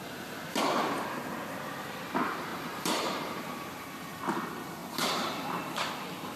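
Tennis ball struck hard with a racket three times, about two seconds apart, each hit ringing out in a large echoing indoor hall; a softer thud of the ball bouncing on the clay court comes just before each hit.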